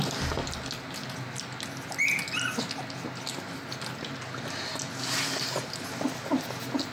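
Staffordshire bull terrier puppies, under a month old, being bottle-fed: soft wet clicks of licking and smacking, with a brief high squeak about two seconds in.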